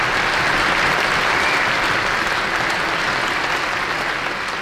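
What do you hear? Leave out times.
Audience applauding.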